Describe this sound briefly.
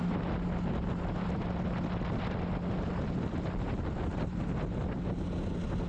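Small boat's motor running steadily under way, with strong wind noise on the microphone.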